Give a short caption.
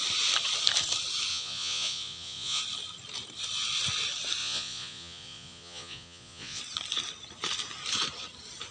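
Dry harvested crop stalks rustling and crunching as they are trodden on, gathered and lifted into bundles, in many short crackles over a steady high hiss.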